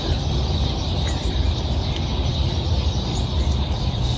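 Steady outdoor background noise: a low rumble with a faint high, even hiss, and a few faint small clicks.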